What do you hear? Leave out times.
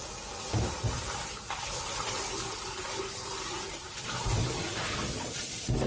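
Kitchen tap running hard into a glass bowl and strainer in a stainless-steel sink while a hand swishes salted seaweed stems in the water to rinse the salt off.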